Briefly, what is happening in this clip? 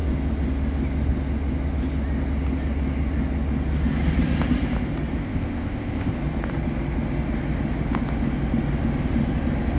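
Class 47 diesel locomotive's Sulzer twelve-cylinder engine running as the locomotive hauls coaches slowly past, growing louder as it approaches.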